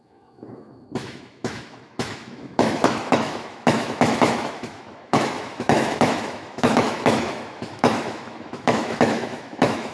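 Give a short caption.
Fireworks.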